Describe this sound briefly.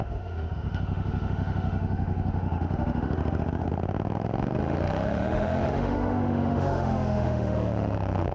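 Yamaha FZ-07's 689 cc parallel-twin engine running through an aftermarket carbon-sleeved exhaust while riding, its pitch rising and falling with throttle and gear changes.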